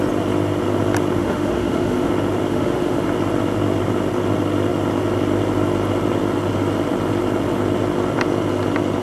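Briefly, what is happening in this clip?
Aquarium equipment running with a steady low hum and hiss, broken by three short clicks.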